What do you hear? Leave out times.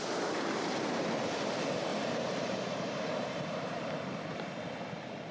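Heavy shorebreak surf.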